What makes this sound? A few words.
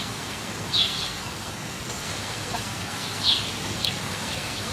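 rain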